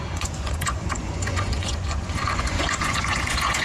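Used engine oil pouring in a stream from the oil-pan drain hole into a drain pan: a faint, steady splashing with a few small drip-like ticks, growing a little louder near the end.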